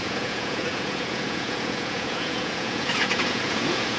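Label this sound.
motorcycle engine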